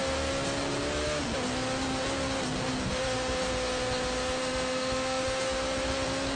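Turbocharged Suzuki Hayabusa inline-four with a GSX-R exhaust pulling hard at high speed, heard onboard. The engine note climbs, drops sharply at an upshift about a second in, then pulls steadily in the next gear, with another shift right at the end. Heavy wind rumble on the microphone throughout.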